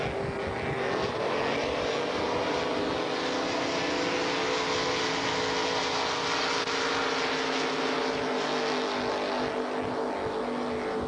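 Supercharged racing powerboat engines running at high revs, a loud steady drone whose pitch holds nearly level.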